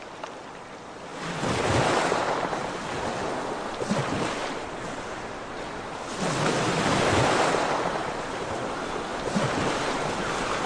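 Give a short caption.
Sea surf: waves breaking and washing in.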